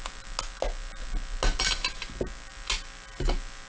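Hard plastic card case handled with a small tool at its tape seal, then set down: a series of sharp clicks and taps, the loudest bunched together around the middle.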